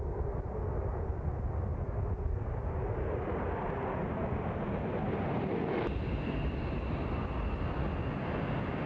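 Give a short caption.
Military jet engines running loud, in several edited takes that change abruptly.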